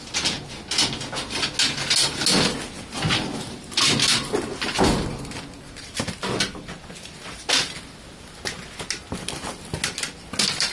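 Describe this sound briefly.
Irregular knocks, clunks and scrapes of stored items being shifted and pulled out from behind a tank in a cluttered shed.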